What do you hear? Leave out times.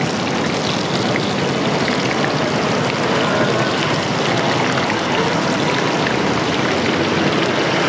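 Hot oil in a wide iron wok sizzling and crackling steadily as batter-coated bajji fritters deep-fry.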